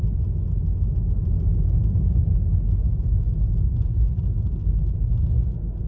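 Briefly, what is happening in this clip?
Steady low rumble of a car driving on a paved road, heard from inside the cabin: engine and tyre noise.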